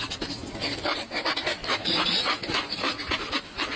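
Close-miked chewing of enoki mushrooms in chili sauce: a quick run of short, wet crunching sounds, several a second, growing stronger about a second in.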